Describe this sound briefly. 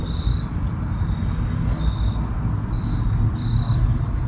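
Insects chirping.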